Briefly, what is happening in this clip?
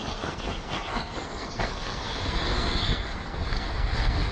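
Rustling and crinkling of an inflatable sleeping mat being deflated and rolled up by hand.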